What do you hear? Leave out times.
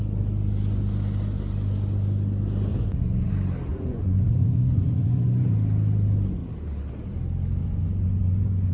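Outboard motor of a small inflatable boat running steadily at speed across choppy water, with wind noise on the microphone.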